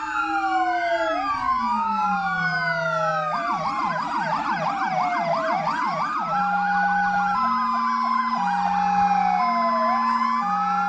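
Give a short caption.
Several parked fire engines sounding their sirens together as a memorial tribute: overlapping slow wails, fast yelps and hi-lo two-tone patterns.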